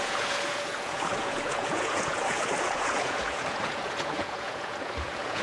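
Rushing mountain stream with irregular splashing as a Sichuan takin wades through it, its legs churning the water.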